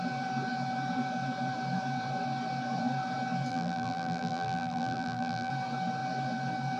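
CNC lathe's Z-axis stepper motor slowly driving the carriage toward its limit switch during homing. A steady, even whine with a low hum beneath.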